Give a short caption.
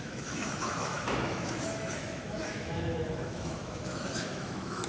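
A Staffordshire Bull Terrier and a young Staffie puppy growling continuously in play while tugging on a toy between them, with scuffling on the floor mats.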